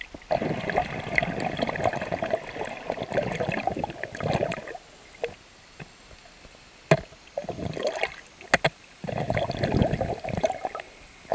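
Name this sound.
water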